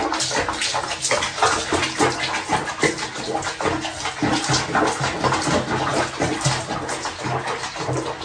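Water sloshing and splashing irregularly in a plastic basin as a cat sits in foamy bathwater.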